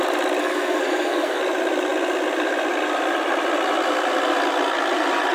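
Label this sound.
tractor engine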